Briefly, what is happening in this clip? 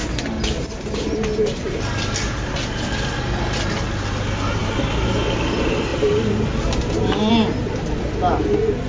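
Many racing pigeons cooing continuously in a loft, a dense, wavering low murmur of calls. Scattered sharp clicks and knocks sound over it.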